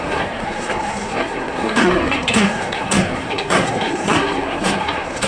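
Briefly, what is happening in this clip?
Metal lathe turning a flywheel blank in a four-jaw chuck while the tool takes a facing cut.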